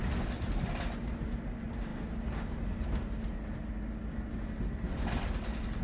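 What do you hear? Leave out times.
Scania N270UD double-decker bus driving, heard from inside on the upper deck: its five-cylinder diesel drones steadily under rumbling road noise.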